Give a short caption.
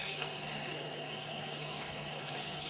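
Chorus of tropical forest insects, several trilling together in steady, fast-pulsing high tones.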